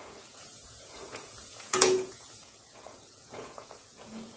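Bread slices sizzling steadily as they deep-fry in oil in an aluminium kadai, being fried golden brown on each side. About two seconds in, a sharp ringing clink as the wire skimmer knocks the pan, and a lighter knock near the end.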